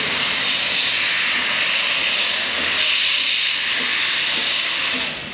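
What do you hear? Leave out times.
Steam locomotive 46233 Duchess of Sutherland, a four-cylinder LMS Coronation-class Pacific, hissing loudly with steam.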